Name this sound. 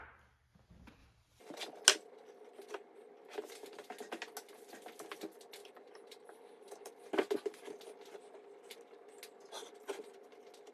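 impact driver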